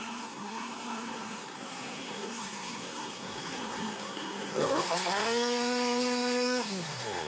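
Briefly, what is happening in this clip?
Two-stroke chainsaw cutting into the trunk of a large anjili (wild jack) tree. The engine is held at high revs, its pitch dipping again and again as the chain bites into the wood.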